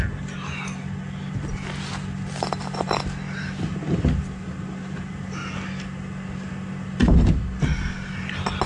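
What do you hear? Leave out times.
Brick pavers being handled and set, with soil worked by a hand tool: about ten scattered knocks and scrapes over a steady low hum.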